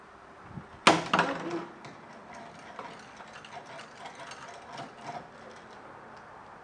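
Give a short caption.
Plastic parts of a ring light and its tripod stand being handled and fitted together by hand: small clicks and rattles.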